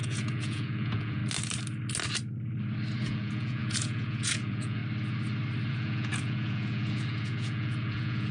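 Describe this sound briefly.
Die-cut foam-board puzzle pieces being pressed out of their sheet: scattered sharp pops and snaps as pieces break free, with scraping as the sheet is handled, some in quick clusters. A steady low hum sits underneath.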